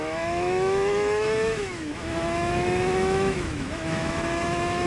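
2015 Suzuki GSX-R 750 inline-four with a Yoshimura R11 exhaust pulling hard under full throttle. The engine note climbs steadily, then drops sharply at an upshift about two seconds in and again about four seconds in, climbing again after each shift.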